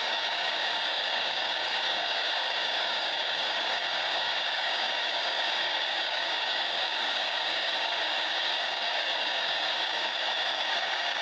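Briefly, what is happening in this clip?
Saito T2DR twin-cylinder model steam engine running under steam from its gas-fired boiler.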